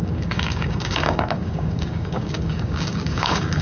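Paper pages of a picture book being turned, rustling, with a sharp page snap about three seconds in, over a steady low hum.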